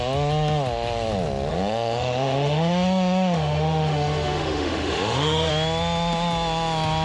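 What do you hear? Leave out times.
Gasoline chainsaw cutting through a large log, the engine running under load.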